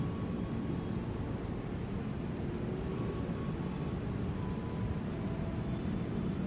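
Passenger train of stainless-steel coaches running along the track, a steady low rumble.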